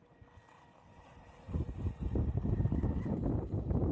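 Distant RC catamaran's motor whining steadily across the water. About two seconds in, loud, gusty wind rumble on the microphone starts and covers it.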